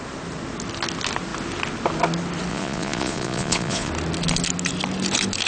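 Crinkling and crackling of a solid-fuel cube's wrapper as it is torn open by hand and the Esbit fuel cube taken out: irregular sharp crackles, thickest near the end.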